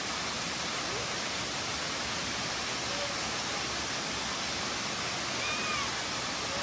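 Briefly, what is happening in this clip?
Tall waterfall spilling down a rock face: a steady, unbroken rushing hiss of falling water.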